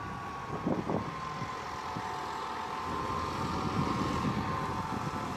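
Mercedes-Benz Citaro city bus driving past, its engine and a thin high whine growing louder as it comes closest and easing off slightly near the end.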